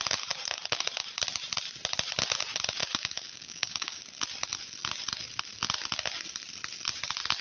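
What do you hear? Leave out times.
Ground fountain firework spraying sparks with a dense crackle over a steady hiss.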